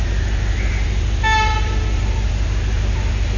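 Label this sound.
train horn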